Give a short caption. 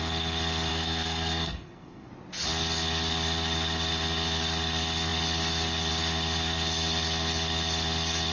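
Small airbrush compressor running with a steady motor hum and a hiss of air as the airbrush sprays a fine jet.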